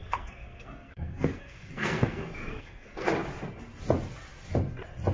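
Kitchen knife chopping through soft food onto a plastic cutting board: a run of uneven knocks, roughly one every half second.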